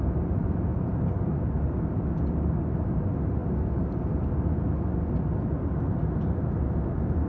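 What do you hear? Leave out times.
Steady airliner cabin noise in flight: an even rush of jet engines and airflow over the fuselage.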